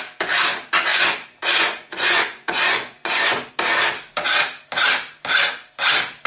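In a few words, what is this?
file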